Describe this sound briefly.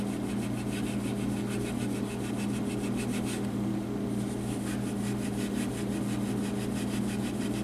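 A hand-held pad scrubbing back and forth over a painted M1A rifle stock in quick, even strokes, scuffing off the loose old paint so the new coat won't lift.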